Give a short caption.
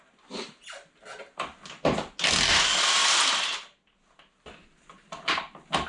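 Cordless impact wrench spinning off wheel lug nuts.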